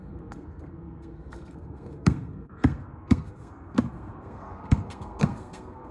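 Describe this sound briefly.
A basketball dribbled on an asphalt driveway.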